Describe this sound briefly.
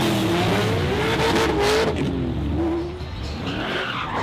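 A Holden VE SS's V8 engine revving hard and repeatedly while the car drifts, its pitch climbing and falling with each throttle stab, over the hiss and squeal of rear tyres spinning and skidding on the track.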